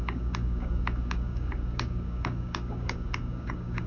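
Light, quick clicks, about four or five a second, from a Springfield Emissary 9 mm 1911-pattern pistol's trigger being pressed over and over while the grip safety is eased in. The trigger is still blocked because the grip safety is not yet fully depressed, a sign of a grip safety that releases late in its travel.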